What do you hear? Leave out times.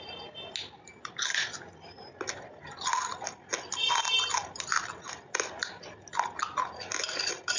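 Close-up chewing of a wet clay paste: sticky, crackly mouth sounds, along with a gloved hand squishing and scooping the paste in a plastic bag.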